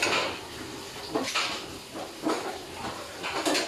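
Steel farrowing-crate bars clattering in a few short knocks, about one a second.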